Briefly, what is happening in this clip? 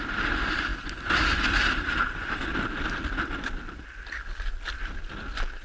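Gusty wind buffeting the microphone with an uneven low rumble, with scattered knocks and crunches.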